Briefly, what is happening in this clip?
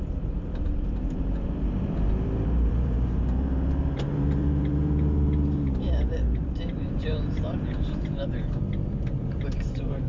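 Van engine and road noise heard from inside the cab while driving.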